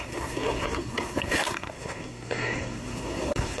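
A few faint, sharp clicks and taps of the plastic receipt-printer mechanism being handled, over a low steady background hum.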